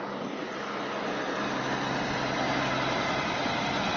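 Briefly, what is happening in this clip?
Heavy truck diesel engines running.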